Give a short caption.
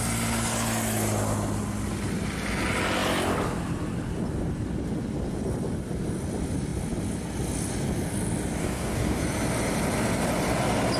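Heavy diesel trucks passing close by on a road, their engines running with tyre and road noise that swells and fades as each goes past.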